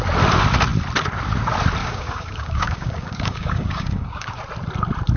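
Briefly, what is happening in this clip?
Wind buffeting the microphone over choppy sea water sloshing against a small fishing boat's hull, with a few light knocks and splashes scattered through.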